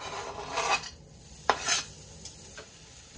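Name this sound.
knife chopping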